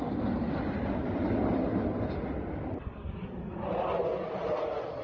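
Blue Angels F/A-18 jet engines passing overhead: a loud, continuous rushing jet noise that dips briefly about two and a half seconds in and then comes back louder.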